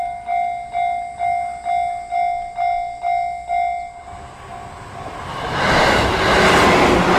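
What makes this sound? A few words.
crossing bell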